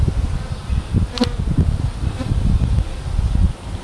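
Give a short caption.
Bees buzzing as they fly around the hive entrance close to the microphone. The buzzing swells and fades unevenly.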